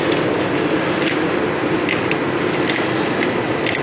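Locking pliers working the rear spindle nut loose on a VW Cabrio drum hub: metal-on-metal clicks, about one a second, over a steady low hum.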